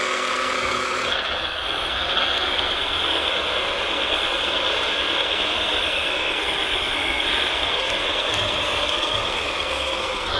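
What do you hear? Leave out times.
Simulated truck diesel engine from an RC model truck's onboard sound module, running steadily, with a thin high whine that wavers in pitch.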